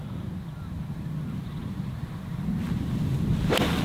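Wind buffeting the microphone, building slowly, then a single crisp click near the end as an eight iron strikes a golf ball off the tee.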